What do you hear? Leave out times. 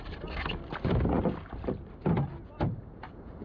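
Sea water sloshing and slapping against a fishing kayak's hull, with irregular knocks on the hull and wind on the microphone. Louder splashes come in uneven bursts.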